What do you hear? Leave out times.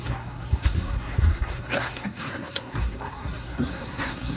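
Dog moving about close to the microphone: scattered short rustles and clicks.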